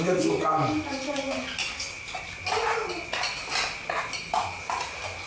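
Spoons and cutlery clinking against plates and dishes while people eat, in scattered short clinks, with a steady high whine underneath.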